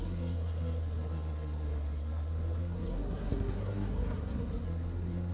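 Turbocharged Mk1 Ford Fiesta's four-cylinder engine running steadily while driving, a low drone through its newly made full exhaust system, shifting slightly in pitch about halfway through.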